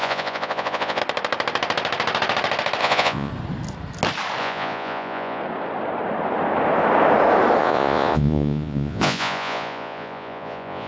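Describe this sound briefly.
Machine-gun fire.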